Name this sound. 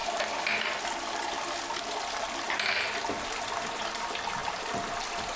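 draining wort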